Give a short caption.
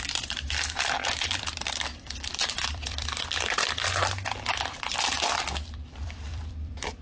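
Plastic cello-pack wrapper of trading cards crinkling and crackling as gloved hands tear it open and handle it.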